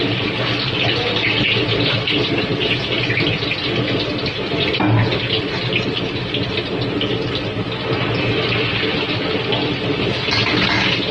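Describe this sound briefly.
Tofu cubes deep-frying in hot oil in a steel wok, a dense sizzling crackle.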